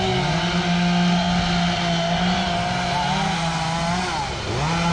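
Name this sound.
chainsaw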